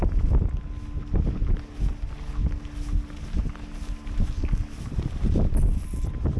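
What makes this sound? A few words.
wind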